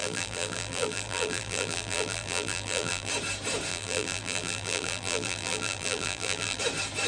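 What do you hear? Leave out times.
Kennedy power hacksaw, belt-driven by a 240 V Hoover electric motor, cutting through 4 mm steel angle iron.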